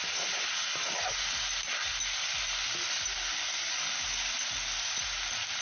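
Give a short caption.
Chicken and banana flower sizzling in a black iron kadai while a spatula stirs the mix, scraping against the pan in repeated strokes over a steady frying hiss.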